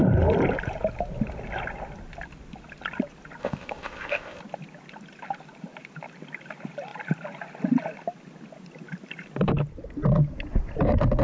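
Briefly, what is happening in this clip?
Muffled sloshing and gurgling of water heard through a GoPro's waterproof housing while swimming, coming in irregular surges.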